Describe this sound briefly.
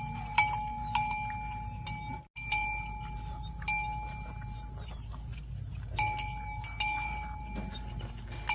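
Cowbell clanking irregularly.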